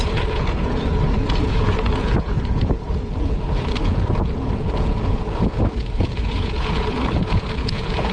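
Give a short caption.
Gravel bike riding over gravel: tyres crunching and crackling on loose stones, with frequent small knocks from bumps and wind rumbling on the microphone.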